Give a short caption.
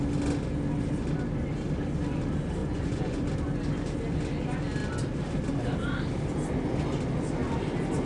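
Steady low drone of a Southern Class 171 Turbostar diesel multiple unit under way, heard from inside the passenger saloon: underfloor diesel engine and running noise, with faint scattered clicks from the wheels and rails.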